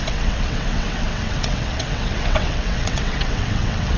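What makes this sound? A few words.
computer keyboard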